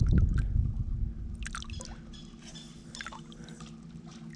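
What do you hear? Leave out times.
Water sloshing and trickling as a weak largemouth bass is swept back and forth at the side of a boat to push water over its gills, under a low, uneven rumble.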